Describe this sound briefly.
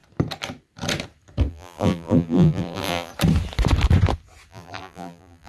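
End-cutting pliers gripping and working at a braided steel cable seal on a plastic hard-case latch: irregular clicks and scrapes of metal jaws on wire and plastic.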